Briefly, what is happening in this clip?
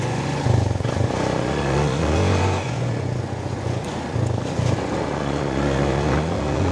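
Yamaha motorcycle's engine running steadily at riding speed, its pitch wavering a little with the throttle. Wind rushes over the microphone as the bike moves.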